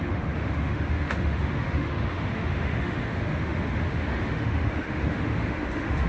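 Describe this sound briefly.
Steady low rumble of distant road traffic.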